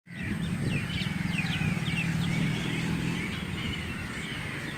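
Birds chirping, many short quick calls, over a steady low motor hum.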